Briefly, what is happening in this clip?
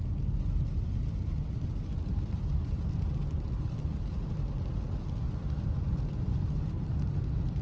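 Steady low rumble of a car driving on a rain-soaked road, heard from inside the cabin: engine and tyre noise with a faint hiss above it.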